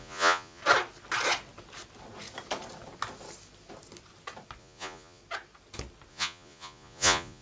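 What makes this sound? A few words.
stamp cleaning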